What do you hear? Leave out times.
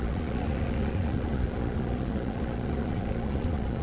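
Cessna 172S's four-cylinder Lycoming engine and propeller running steadily at low power on the landing approach, heard inside the cockpit.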